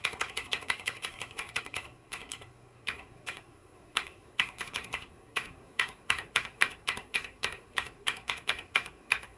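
Quick, irregular clicking in runs of several clicks a second, broken by short pauses.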